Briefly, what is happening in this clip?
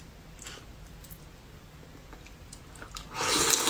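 Close-miked eating of spicy crab chunks by hand.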